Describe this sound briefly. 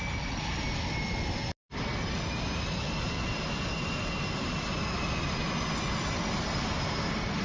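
F/A-18 Super Hornet jet engines running on a carrier flight deck: a loud, steady jet rush with high whining tones that slide up and down.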